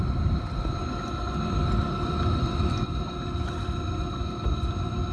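400-watt Torqeedo electric outboard motor running at a steady cruise, a steady high whine over a low rushing noise of water and wind as the boat moves along.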